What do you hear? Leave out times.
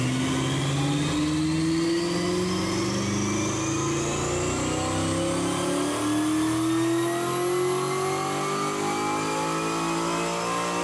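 Turbocharged Audi R8 V8 at full throttle on a chassis dynamometer, a power run: the engine note climbs steadily in pitch as the revs rise.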